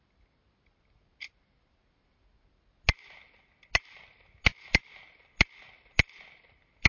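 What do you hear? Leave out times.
Handgun firing.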